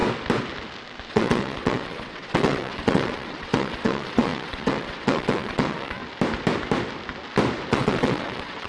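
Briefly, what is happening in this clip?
Consumer firework cake firing a fan of crackling-willow-to-green-star shots.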